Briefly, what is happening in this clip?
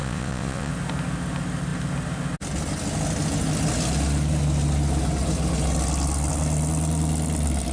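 Classic car and hot rod engines running with a deep, low note, revving up and down several times as the cars pull away.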